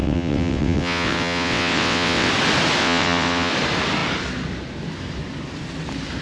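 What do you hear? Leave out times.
Steady engine hum and road noise inside a moving van's cab.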